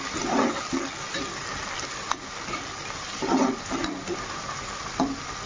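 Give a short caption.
Sliced onions sizzling in hot oil in a pressure cooker pot.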